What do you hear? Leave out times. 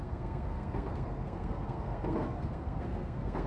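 JR Central 313 series electric multiple unit running at speed, heard from on board.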